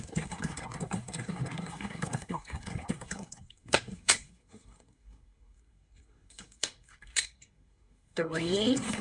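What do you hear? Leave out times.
Water being poured from a small plastic water bottle into a large plastic gallon water jug, in two long pours. The pours are separated by quiet stretches with a few clicks of plastic bottle handling.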